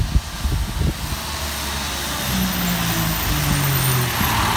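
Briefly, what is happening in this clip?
Autocar Autoreach automated side-loader garbage truck working. Its engine revs up and down as the hydraulic arm cycles, with sharp metallic clanks and knocks from carts being gripped and dumped.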